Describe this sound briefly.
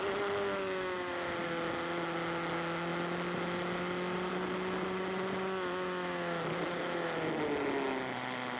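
Skip Barber 2.0-litre formula car's engine heard onboard from the open cockpit, running at steady high revs along the banking.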